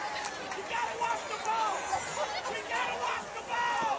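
Football crowd in the stands, many voices talking and shouting over one another.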